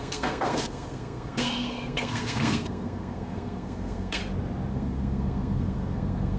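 Plastic bottles and containers handled in an open refrigerator: a few clicks and knocks with a rustle, the loudest knock about two and a half seconds in. A plastic flip-top cap on a syrup squeeze bottle snaps open a little past four seconds, over a low steady hum.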